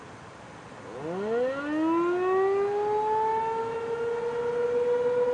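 Outdoor warning siren, the nearest an ASC T-128 about half a mile away, winding up about half a second in during a siren test. Its pitch rises quickly, then levels off into a loud, steady tone.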